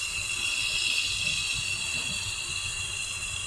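Steady sizzling hiss of food cooking in a lidded kadai over a low wood fire.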